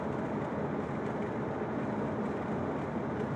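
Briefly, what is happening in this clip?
Steady road and engine noise heard inside a moving car's cabin.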